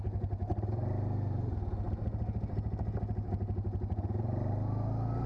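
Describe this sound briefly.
ATV engine running as the quad is ridden, its pitch rising and falling with the throttle.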